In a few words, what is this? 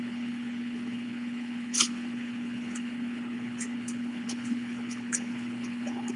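room tone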